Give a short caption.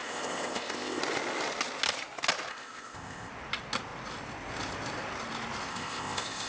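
Skateboard wheels rolling on concrete, broken by several sharp wooden clacks as boards are popped and land.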